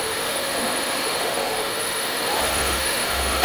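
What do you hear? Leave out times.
Dyson DC25 Animal upright vacuum cleaner running with a steady whine.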